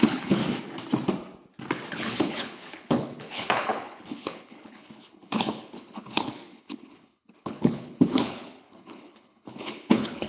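Hands rummaging through a cardboard box and its plastic-wrapped contents: irregular rustling, crinkling, scraping and light knocks of cardboard and plastic, in spells of a second or two with short pauses between.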